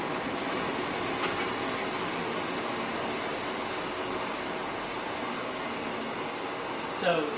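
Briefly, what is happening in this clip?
A steady, even ventilation hum with a faint fixed tone in it, running without change.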